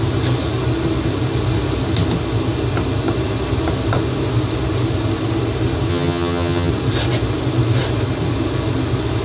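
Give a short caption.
Chef's knife chopping fresh ginger on a cutting board: scattered, irregular sharp taps of the blade on the board. Under them a steady machine hum, like a fan or appliance motor, runs throughout.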